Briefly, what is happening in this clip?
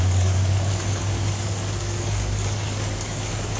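Heavy dump truck's diesel engine pulling up a steep hairpin with a deep steady drone, over the hiss of the wet road.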